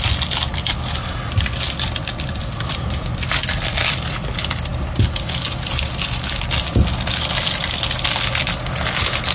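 Plastic wrapping on a sealed deck of trading cards crinkling and tearing as it is picked at and peeled off by hand, stubborn to come off. Two knocks about four and a half and six and a half seconds in, the second the loudest.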